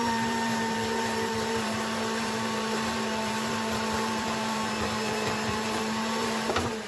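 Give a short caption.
General International metal-cutting bandsaw running steadily with a constant hum while cutting through a cast aluminium sprue.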